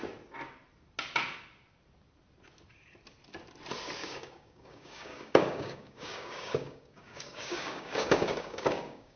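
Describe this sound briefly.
Unboxing of the figure's box and packaging.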